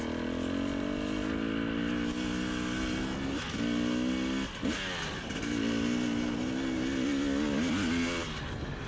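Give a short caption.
Husqvarna TE 250i single-cylinder two-stroke enduro engine under way, revving up and down over and over as the throttle is opened and closed on a dirt trail.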